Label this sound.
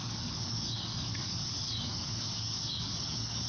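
insects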